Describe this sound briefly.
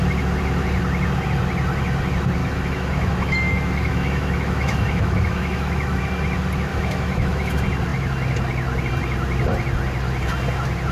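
Diesel engine of heavy earthmoving machinery running hard, with a reversing alarm warbling in a rapid, even repeat throughout.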